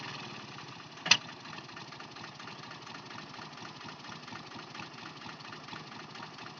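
Yanmar compact tractor's three-cylinder diesel engine idling steadily, with one sharp clank about a second in.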